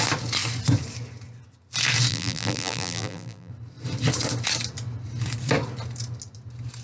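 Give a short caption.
Dry, papery onion skin being torn and peeled off a whole onion with a kitchen knife, crackling and rustling in irregular bursts.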